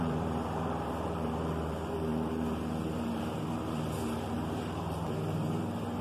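Husqvarna LC 153S walk-behind lawn mower's single-cylinder Briggs & Stratton 675EX engine running steadily while cutting young grass. The engine note shifts slightly about four and a half seconds in.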